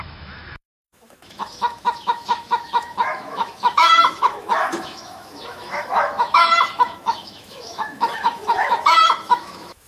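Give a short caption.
Horse calls.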